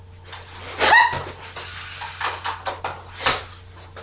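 A person gagging in disgust with a sausage in the mouth: a loud, strained cry about a second in, then a run of breathy, spluttering noises and another sharp burst near the end.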